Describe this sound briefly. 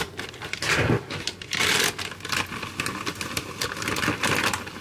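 Plastic inner bag of a Bisquick box crinkling as it is tipped and shaken to pour the baking mix into a plastic measuring cup. It comes in several spells.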